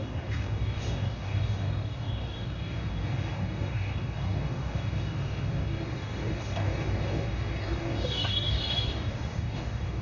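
Liquid potash fertiliser poured from a small plastic measuring cap into a bucket of water, with light drips and a few clicks of the plastic cap, over a steady low background rumble.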